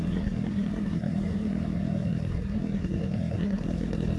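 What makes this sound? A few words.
motorcycle engine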